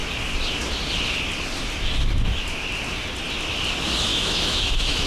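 Outdoor nature ambience: a steady, high-pitched chorus of chirping creatures that swells a little in the second half, over a low rumble that surges about two and a half and again about four and a half seconds in.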